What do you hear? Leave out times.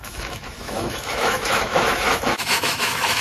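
Soapy loofah scrubbing the wet fabric bib and padded lining inside a fencing mask: continuous soft, scratchy rubbing.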